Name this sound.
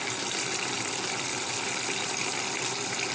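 washing machine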